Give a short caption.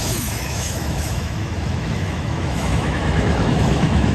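Florida East Coast freight train's intermodal cars rolling past close by.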